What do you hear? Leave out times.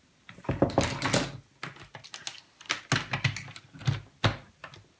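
Irregular plastic clicks and knocks of mains plugs, cables and wiring connectors being handled and plugged in.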